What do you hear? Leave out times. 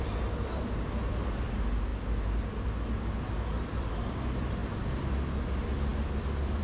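Steady low rumble of running machinery.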